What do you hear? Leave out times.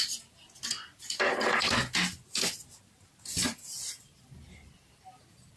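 Clear plastic ruler and set square being slid and set down on drawing paper, with pencil strokes along the ruler: irregular short scrapes and taps.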